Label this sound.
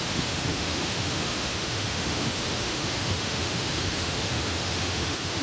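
rain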